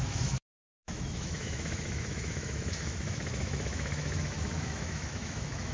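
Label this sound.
rumble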